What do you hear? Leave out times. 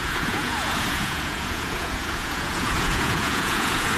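Small Baltic Sea waves breaking and washing up a sandy shore.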